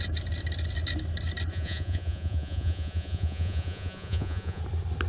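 Steady low engine hum, with a couple of sharp clicks near the end.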